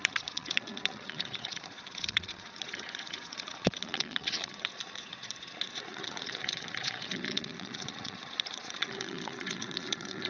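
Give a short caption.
Underwater sound picked up by a submerged camera.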